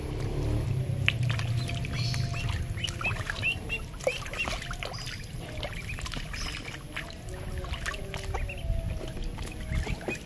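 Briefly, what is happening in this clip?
Young domestic ducks calling in many short, high quacks and peeps, with occasional water splashes, over a steady low rumble.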